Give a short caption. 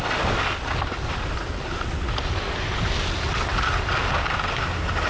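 Wind buffeting the camera microphone while skiing downhill, with the steady hiss of skis running on packed snow.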